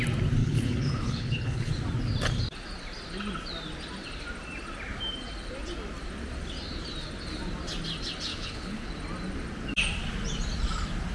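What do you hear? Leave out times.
Outdoor ambience with small birds chirping and twittering throughout.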